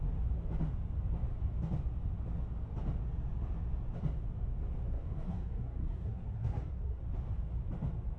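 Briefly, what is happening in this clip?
Running noise inside a JR West 227 series 'Urara' electric multiple unit at speed: a steady low rumble with occasional clicks from the rails. The car is a motor car, yet it runs quietly and its traction motors are hardly heard.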